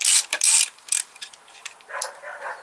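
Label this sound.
ratchet wrench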